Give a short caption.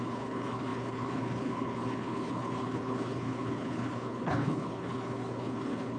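Steady hum of a reef aquarium's running pumps and water circulation.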